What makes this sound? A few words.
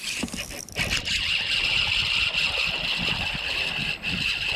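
fishing reel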